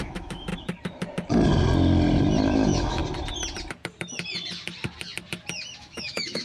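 A recorded lion's roar, one long low call starting about one and a half seconds in, followed by birds chirping in the second half, over a fast steady clicking.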